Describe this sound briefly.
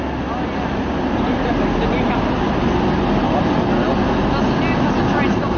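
TransPennine Express Class 185 diesel multiple unit running into the platform and drawing past.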